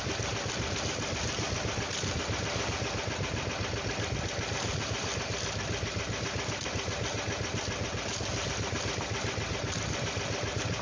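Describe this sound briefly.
Small engine of an outrigger fishing boat running steadily at low speed with an even throb.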